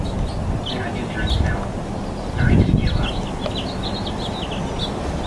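Small birds chirping in short, high notes, scattered at first, then a quick run of chirps about three and a half seconds in, over a low steady rumble.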